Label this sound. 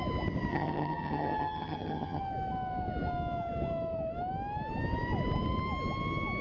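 siren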